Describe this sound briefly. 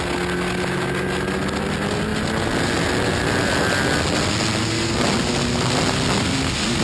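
Onboard sound of a BMW boxer-twin race motorcycle ridden hard.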